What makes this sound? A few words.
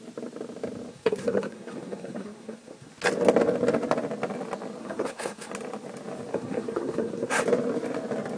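ball track toy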